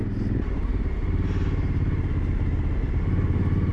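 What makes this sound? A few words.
motorcycle engine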